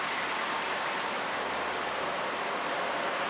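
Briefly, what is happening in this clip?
Northern Ireland Railways CAF 3000 Class diesel multiple unit pulling into the platform, the noise of its underfloor diesel engines and wheels on the rails.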